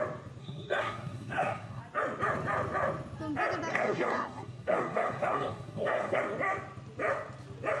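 Young German Shepherd barking in quick runs of short, high barks, with brief pauses between the runs.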